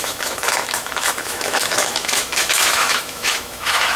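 Small plastic accessory bags crinkling and rustling as they are handled, in quick irregular crackles.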